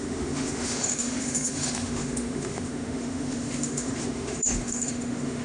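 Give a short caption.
Puppy whining steadily, with scattered light clicks and taps.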